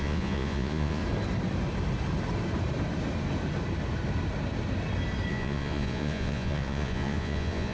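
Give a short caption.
CSX manifest freight train's covered hopper cars rolling past at close range, a steady loud rumble and rattle of steel wheels on the rails. A faint high thin tone wavers above it.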